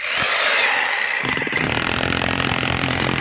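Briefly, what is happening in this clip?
A 5 kg electric demolition hammer is chiselling a hole into a concrete slab, giving a fast, steady rattle of hammer blows.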